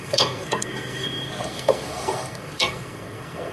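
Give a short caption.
Metal tools and parts clinking and knocking in the engine bay, with short metallic ringing.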